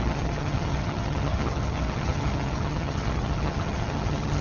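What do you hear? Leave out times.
Tractor-driven wheat thresher running steadily under load as sheaves are fed into its drum: a loud, constant mechanical drone with a strong low hum from the tractor engine and the belt-driven drum.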